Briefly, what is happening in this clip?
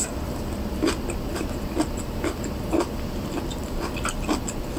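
A person chewing food close to the microphone.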